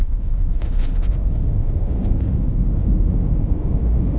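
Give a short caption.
Steady low rumble of a moving vehicle, engine and tyre noise heard from on board while driving along the road.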